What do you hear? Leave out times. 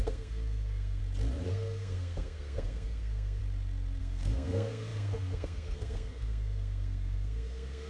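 Toyota 86's FA20 2.0-litre flat-four with a BLITZ Nur-Spec C-Ti exhaust, heard from inside the cabin, idling and being blipped in neutral.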